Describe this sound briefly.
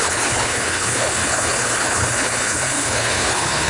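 Steady hiss of glassworking bench torches burning.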